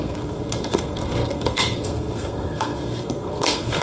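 Scissors snipping through plastic deco mesh: a few faint, separate snips spread across a few seconds.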